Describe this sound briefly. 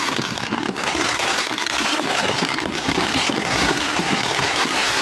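A 145-shot mine and barrage firework cake firing continuously: a dense, unbroken crackle from crackling stars over a steady run of shots.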